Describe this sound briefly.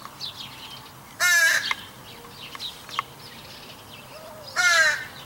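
Crow cawing.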